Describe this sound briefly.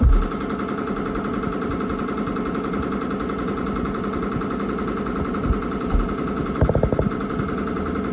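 Ricoma MT-2002-8S multi-needle embroidery machine stitching through a terry kitchen towel: a fast, even mechanical clatter of the needle with a steady whine underneath.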